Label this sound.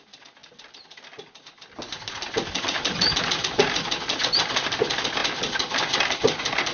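machine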